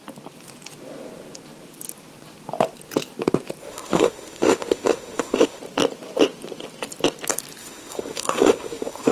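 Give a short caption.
Edible chalk being bitten and chewed close to the microphone.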